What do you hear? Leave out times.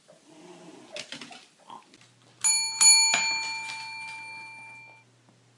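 Desk bell struck by a dog's paw.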